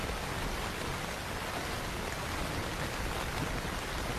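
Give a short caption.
Steady heavy rain falling on wet streets, an even, unbroken hiss that neither builds nor fades.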